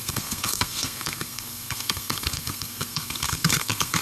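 Typing on a computer keyboard: a run of quick, uneven keystroke clicks as an email address is entered, with a short lull partway through.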